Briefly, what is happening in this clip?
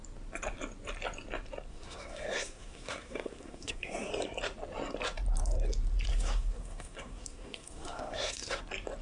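Close-miked biting and chewing of a large grilled burrito, full of short, crisp mouth and food sounds.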